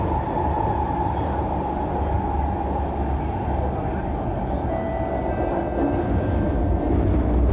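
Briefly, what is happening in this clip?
C151 MRT train heard from inside the carriage while running.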